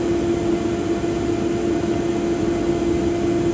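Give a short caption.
Gantry crane hoist machinery running with a steady hum and a strong continuous tone as it lowers an 80-ton stoplog on its wire ropes.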